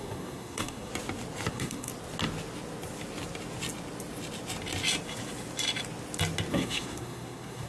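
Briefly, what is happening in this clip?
Silicone spatula stirring dark chocolate and butter in a small stainless steel saucepan over a double boiler.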